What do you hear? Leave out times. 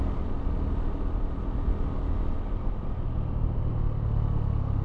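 Motorcycle riding along a road: the engine running steadily under heavy wind rush.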